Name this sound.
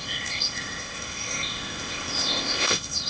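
golf club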